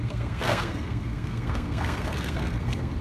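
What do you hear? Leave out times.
Pool water splashing as a swimmer kicks up into handstands and drops back down.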